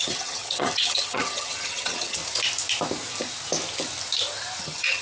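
A metal ladle tapping and scraping against an aluminium cooking pot while simmering kadhi is stirred: a string of light, irregular clinks, the loudest about half a second in, over a faint simmering hiss.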